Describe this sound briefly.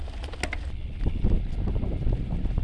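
Wind buffeting the microphone over the rattle and tyre noise of a mountain bike riding a rough dirt trail, with a few sharp knocks from the bike over bumps.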